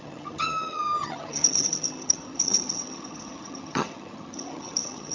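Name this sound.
cat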